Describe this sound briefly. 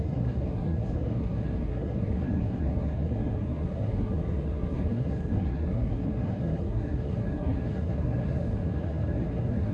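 Airliner's jet engines running steadily at high power, heard from inside the cabin: a loud, even rumble with several steady whining tones over it.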